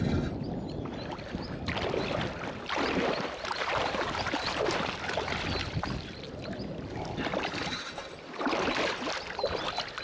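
Water sloshing and splashing in irregular bursts, with small clicks and knocks among them.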